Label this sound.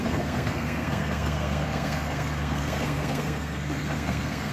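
train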